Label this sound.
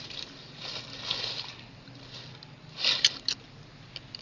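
bird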